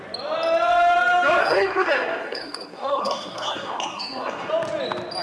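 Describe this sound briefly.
Basketball game in an echoing gym: players and spectators shouting while a ball dribbles on the hardwood floor.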